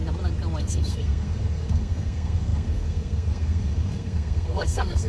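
Steady low rumble of a moving Volkswagen heard from inside its cabin, with a woman's voice over it near the start and again near the end.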